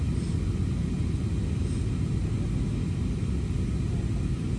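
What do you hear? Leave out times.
Steady low cabin roar of an Airbus airliner in flight, heard from inside the cabin at a window seat.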